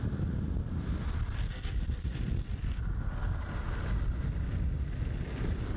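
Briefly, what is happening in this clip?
Heavy wind noise buffeting the microphone over the steady rumble of skateboard wheels rolling fast on asphalt.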